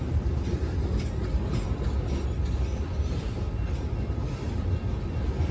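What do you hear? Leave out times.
Freight train cars, boxcars and tank cars, rolling past at a grade crossing.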